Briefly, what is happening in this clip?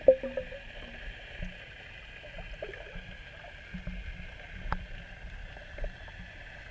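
Swimming-pool water heard underwater through a camera housing.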